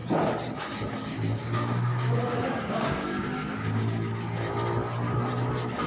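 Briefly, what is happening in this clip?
Orange oil pastel rubbed on paper in quick up-and-down strokes, a faint continuous scratching as a section of a drawing is coloured in.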